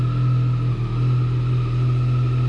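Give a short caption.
Yamaha MT-09 SP's inline three-cylinder engine running under way at a steady engine speed, a loud, even drone with no revving up or down.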